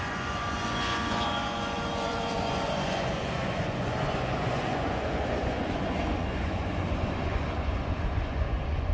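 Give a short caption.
Bombardier CRJ1000's two rear-mounted General Electric CF34 turbofans spooling up to takeoff power.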